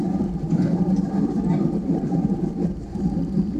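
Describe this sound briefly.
Airbus A320 cabin noise while taxiing after landing: the steady rumble of the engines at idle and the rolling airframe.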